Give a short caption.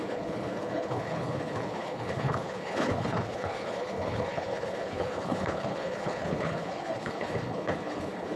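Handheld manual can opener cutting around the rim of a tin can: scattered clicks and scrapes.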